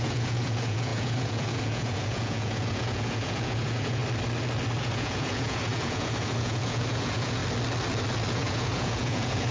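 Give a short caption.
Hawker Hurricane Mk XII's Rolls-Royce Merlin 29 V12 engine and propeller running steadily in flight, heard from inside the cockpit as a constant low drone with rushing airflow noise.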